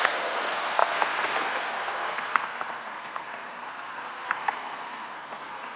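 City street traffic: a steady hiss of cars and tyres going by that slowly fades, with a few faint ticks.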